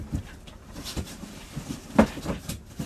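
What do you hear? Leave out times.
Sealed trading-card boxes being moved around and set down on a table: a series of soft knocks and cardboard rustles.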